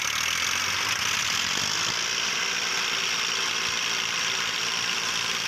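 Diesel tractor engine running steadily under heavy load, hauling a trolley piled with sugarcane.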